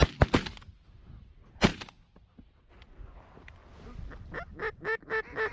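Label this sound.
duck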